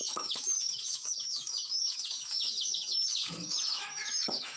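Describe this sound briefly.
A crowd of young domestic chicks peeping continuously.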